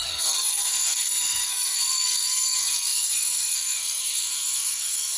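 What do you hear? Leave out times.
Ryobi angle grinder running with a steady high whine.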